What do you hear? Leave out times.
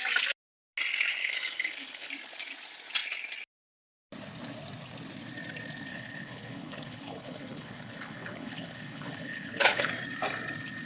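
Fish pieces sizzling and crackling in hot oil in a frying pan.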